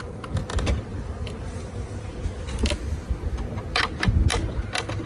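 Light knocks and clicks from a wooden Colony Keeper beehive as its hinged side panel is pushed shut. The clicks are scattered, a few around half a second in, then a quicker run of them near the end, the loudest about four and a half seconds in.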